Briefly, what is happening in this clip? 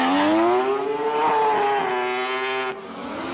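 Rotary-engined drift cars revving hard, the engine pitch climbing and falling again and again as they slide, with tyres screeching on the tarmac.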